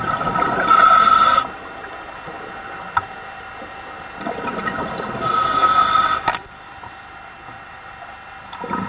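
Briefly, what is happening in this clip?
Scuba diver breathing through a regulator underwater, heard through the camera housing.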